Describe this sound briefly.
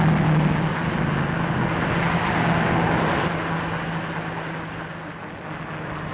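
A car driving.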